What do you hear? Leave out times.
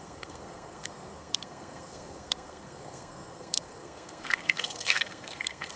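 Wet freshwater pearls clicking against each other as they are picked out of mud and gathered in a cupped hand, in scattered single ticks and a handful of short clattering, trickling clusters. Underneath is the steady hiss of the river.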